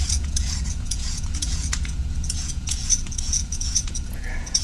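Hand-held vegetable peeler scraping along a vegetable in quick, short strokes, several a second and unevenly spaced, over a steady low hum.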